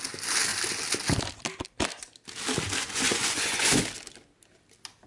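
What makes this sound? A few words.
tissue paper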